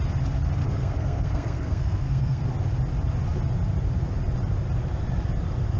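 Wind buffeting the microphone on an open boat: a steady, rough low rumble with no pauses.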